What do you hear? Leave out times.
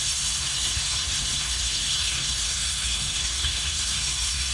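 Steady outdoor background noise: an even hiss over a low, unsteady rumble, with no distinct event standing out.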